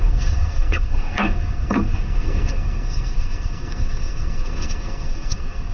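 Acetone-soaked cotton ball rubbing over plastic shotgun hulls with a soft scratchy sound and small ticks, as the lettering is wiped off. About one and a half seconds in come two sharp knocks half a second apart from the hulls being handled on the wooden workbench.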